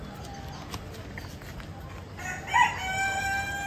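A rooster crowing once: one long, level call that starts a little past halfway through, peaks at its onset and is held until the end.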